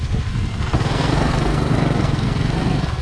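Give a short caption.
Motorbike engine running steadily as it is ridden.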